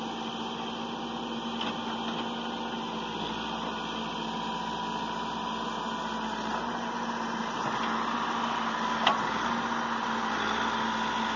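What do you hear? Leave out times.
Caterpillar 416 backhoe loader's diesel engine running steadily as the backhoe arm works, with a few sharp knocks along the way.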